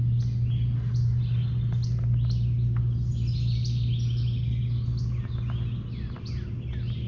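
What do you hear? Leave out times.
Small birds chirping and calling in many short, quick high notes, over a steady low hum.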